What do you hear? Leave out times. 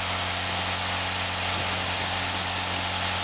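Spray-injection pothole patcher's engine and blower running steadily, with the continuous rushing hiss of air blasting aggregate and emulsion out of the hose nozzle.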